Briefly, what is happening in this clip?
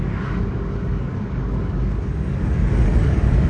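Steady low road rumble from inside a moving car.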